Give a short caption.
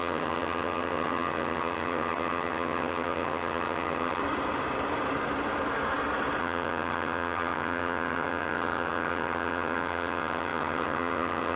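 Millport Model 2S knee milling machine running, its 2 HP three-phase spindle motor giving a steady mechanical hum with a whine.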